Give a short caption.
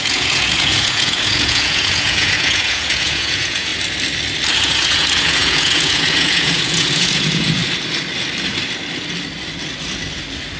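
Battery-powered toy train running on its track: the small electric motor whirs and the wheels rattle over the rails. The sound grows louder and fades again several times as the train passes close by.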